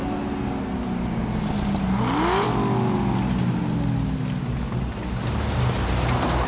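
Car engine revving as the car drives past: its pitch climbs right at the start, climbs again more steeply about two seconds in with a brief rush of passing air, then slowly falls away over a steady low rumble.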